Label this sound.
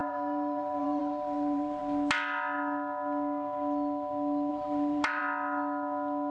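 temple bell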